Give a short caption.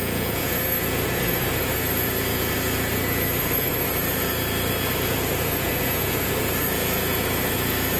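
A belt-driven shop arbor running steadily, with a steel head-bolt tube held against it to strip the tube's epoxy coating.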